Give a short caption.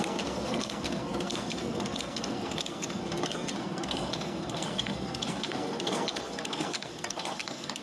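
AS-650 automatic folder gluer running while folding narrow crash-lock bottom cartons: a steady mechanical clatter of belts, rollers and carton blanks passing through, made of rapid close ticking, with a thin steady high tone above it.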